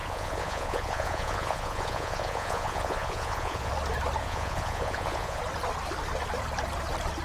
Genappe, Belgique - Ry d'Hez river
The bucolic Ry d'Hez river, flowing quietly and recorded from a small pedestrian bridge.